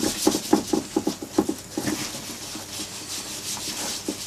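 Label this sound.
leather rubbing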